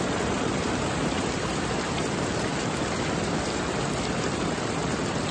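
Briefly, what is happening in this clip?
Heavy rain falling steadily.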